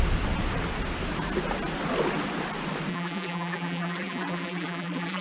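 Steady rushing of flowing water from a waterfall and its stream, an even hiss.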